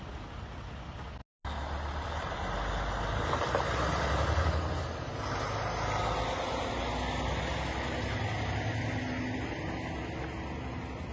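Loaded logging truck passing close by: heavy diesel engine rumble with tyre and road noise, swelling loudest about three and a half to four and a half seconds in and then running steadily. The sound drops out for a moment just before two seconds.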